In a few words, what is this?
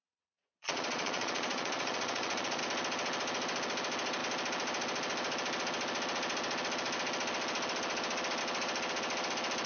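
machine gun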